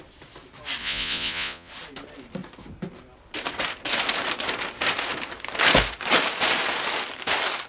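Quick back-and-forth rubbing strokes on the edge of a book's text block, in two bouts: a short one about a second in and a longer, louder one from about three and a half seconds in.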